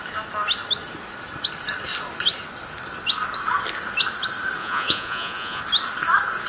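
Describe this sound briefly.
Domestic chicken chick peeping.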